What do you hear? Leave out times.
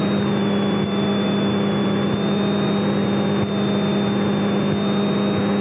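Single-engine piston airplane's engine and propeller running steadily at low power, heard from inside the cockpit, with a faint steady high whine over the drone.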